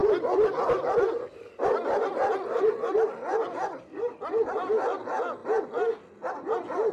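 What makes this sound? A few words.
dog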